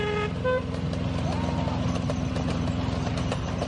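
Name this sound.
miniature locomotive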